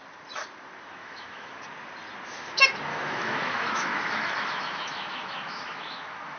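A vehicle passing by, its noise swelling to a peak about halfway through and then fading away. There is a loud sharp snap just before the peak, a softer click earlier, and faint bird chirps.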